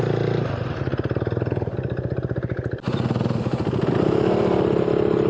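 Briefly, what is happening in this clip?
Motorcycle engine running under way, its pitch climbing and dropping back several times as it accelerates through the gears, with wind noise on the microphone. The sound breaks off abruptly a few times.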